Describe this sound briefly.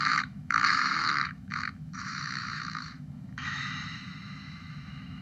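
Recorded snoring effect from the sound decoder of a Trix HO-scale Orient Express baggage car, played through its small built-in speaker as a series of raspy breaths of uneven length.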